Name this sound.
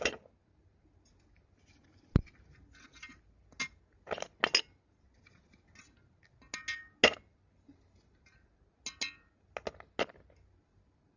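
slate pencil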